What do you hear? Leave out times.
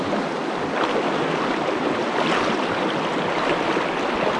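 Small mountain stream running over shallow riffles: a steady hiss of flowing water.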